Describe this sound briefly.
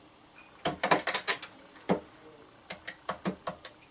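Buttons on a black corded desk telephone's keypad being pressed one after another.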